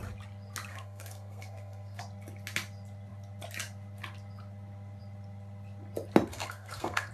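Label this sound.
caiman splashing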